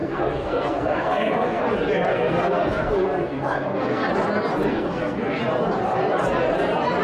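Many people chatting at once in a large room: overlapping conversations and greetings with no single voice standing out.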